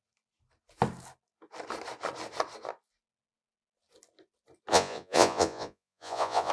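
Several short bursts of rapid knocking and clattering with quiet gaps between them. The loudest is a sharp single hit about half a second in, and three more loud strikes come about four and a half seconds in.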